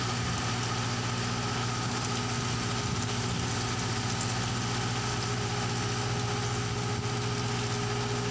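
A large engine running steadily at a constant speed, giving a loud, unchanging low drone. It is machinery working on the deck of a bulk cargo ship during coal loading.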